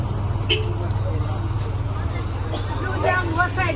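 Low, steady rumble of a bus engine, with people talking nearby.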